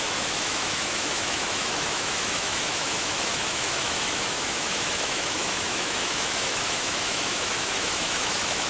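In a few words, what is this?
stream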